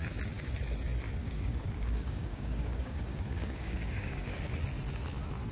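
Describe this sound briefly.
Steady low rumble of distant road traffic, the general outdoor hum of a city.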